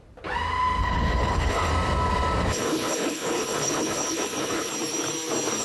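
Cordless stick vacuum with a brushless motor and motorized floor brush switching on about half a second in and running with a steady whine. Partway through, the sound changes abruptly to a higher-pitched whine with a fast rattle.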